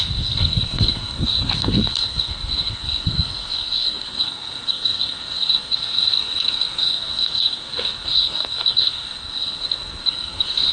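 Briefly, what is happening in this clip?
Insects chirring steadily in a high, even band.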